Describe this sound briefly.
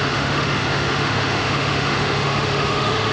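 Tow truck's engine idling steadily.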